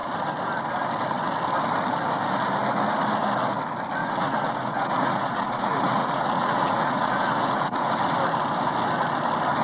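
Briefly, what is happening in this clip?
Multi-engine modified pulling tractor idling after its pull, a steady, dense engine noise with no revving.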